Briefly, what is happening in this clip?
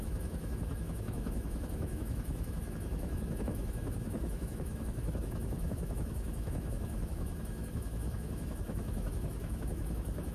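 Helicopter running steadily, heard from inside the cabin: a loud, even drone of engine and rotor with a thin steady whine above it.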